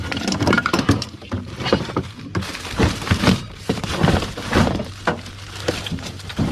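Rummaging through a pile of household junk by hand: irregular knocks, thunks and scrapes as wooden and plastic parts are shifted and pulled about.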